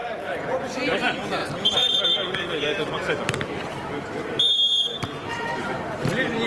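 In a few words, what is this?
whistle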